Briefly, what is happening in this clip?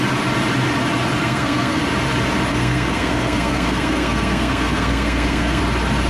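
Food-processing line machinery running: a shaker conveyor and an incline conveyor make a loud, constant mechanical din with several steady tones.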